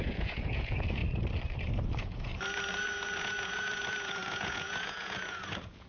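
A low rumble of wind and skis sliding over snow. About two and a half seconds in it gives way to the steady, high whine of an electric dirt bike's rear-wheel hub motor spinning a rope winch, which sags slightly in pitch and stops about a second before the end.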